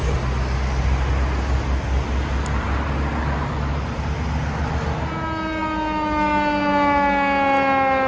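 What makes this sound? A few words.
train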